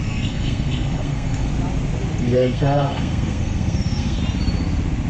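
Steady low rumble of outdoor street noise, with a man's voice speaking briefly into a microphone about two and a half seconds in.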